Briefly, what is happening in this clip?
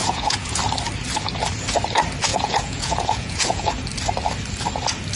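Small dog licking ice cream out of a paper cup.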